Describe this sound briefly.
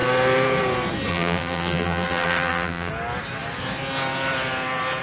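Racing snowmobile's two-stroke engine running at high revs as it climbs a slope.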